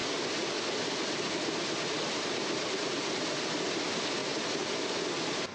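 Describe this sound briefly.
Soybeans being dumped into a grain pit and auger: a loud, steady rush of pouring beans and running machinery.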